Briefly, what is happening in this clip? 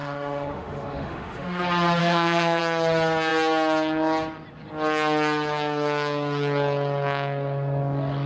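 Piston engine and propeller of an aerobatic biplane droning loudly overhead, the pitch sliding a little as it manoeuvres.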